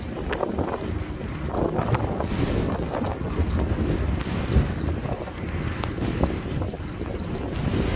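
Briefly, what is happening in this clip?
Wind buffeting the microphone of a moving e-bike: a low, rushing noise that swells and drops in irregular gusts.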